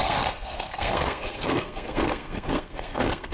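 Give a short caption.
Finely crushed ice being bitten and chewed close to a clip-on microphone: a steady, dense run of sharp crunches and crackles.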